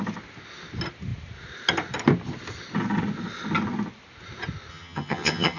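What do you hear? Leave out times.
Fiat Doblo's underfloor spare-wheel cable winch being wound down with the wheel-brace bar, letting the spare wheel down on its cable.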